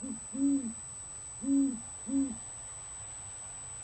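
Great horned owl hooting: a series of four low hoots, short, long, long, short, over about two and a half seconds.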